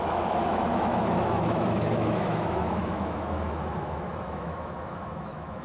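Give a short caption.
A vehicle passing by.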